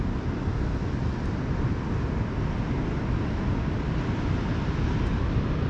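Steady low rushing of wind and surf.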